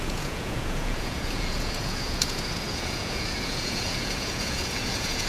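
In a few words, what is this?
RC car motor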